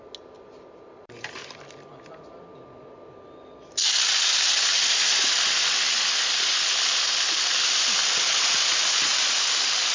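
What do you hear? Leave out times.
Rhino beetles frying in hot oil in a pan.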